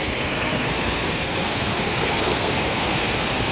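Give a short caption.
Steady rush of falling water from an indoor rainforest-exhibit waterfall: an even hiss with no distinct events standing out.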